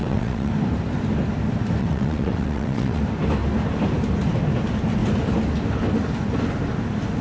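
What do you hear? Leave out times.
Running noise heard inside a 485-series electric express train car at speed: a steady low rumble of wheels on rail. Sharp clicks come through now and then.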